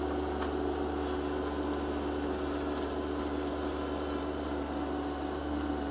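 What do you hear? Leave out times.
Yanmar compact tractor's diesel engine running steadily while its front loader lifts and carries a stack of small square hay bales.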